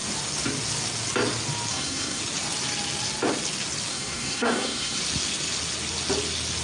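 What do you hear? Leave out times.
Shrimp frying in butter on a Blackstone steel flat-top griddle, a steady sizzle.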